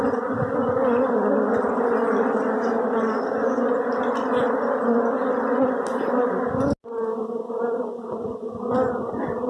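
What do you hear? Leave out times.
A dense colony of honey bees buzzing, a loud steady hum of many wings.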